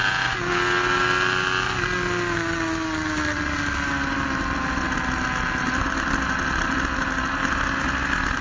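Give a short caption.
Sport motorcycle engine under hard acceleration on a race track, heard from on board.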